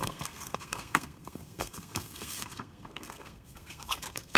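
Plastic DVD case and its paper cover insert being handled: rustling and crinkling with scattered clicks, busiest in the first second and a half, then a single sharp click near the end.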